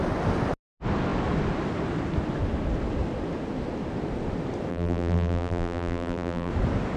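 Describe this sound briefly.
Mountain river rushing over rocks: a steady roar of whitewater, with a low rumble of wind on the microphone.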